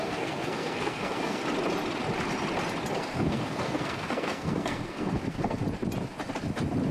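Diesel-hauled passenger train passing close by, the locomotive's engine running as it moves off while the coaches roll past. The coach wheels clatter over the rail joints in quick clicks that come thick in the second half.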